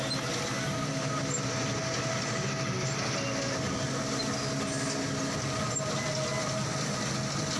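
Combine harvester running while it cuts wheat, heard from the driver's seat: a steady, loud mechanical drone with a constant high whine over it.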